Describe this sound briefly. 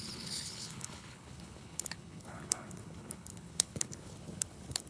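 Wood fire crackling under a large sea snail grilling in its shell on a wire grate: scattered sharp pops and clicks over a low hiss.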